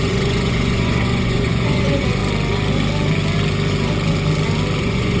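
Fournier RF-4D motorglider's single piston engine and propeller running with a steady, unchanging drone while the aircraft taxis on the ground.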